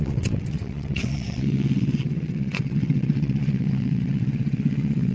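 A small engine running steadily with a fast, low putter, louder from about one and a half seconds in, with a few sharp clicks over it.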